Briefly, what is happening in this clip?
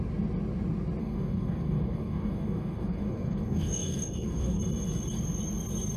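Steady rumble of a tram and road traffic.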